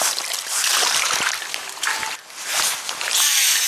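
Shallow water sloshing and splashing around a wire fish basket at the water's edge, with scattered small knocks and rustles. There is a louder splash about a second in and a longer hissing splash near the end.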